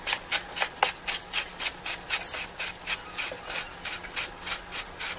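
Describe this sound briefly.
Plastic clicks and knocks as the side cover is fitted over the chain sprocket of an iBell electric chainsaw.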